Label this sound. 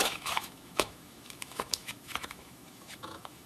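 slime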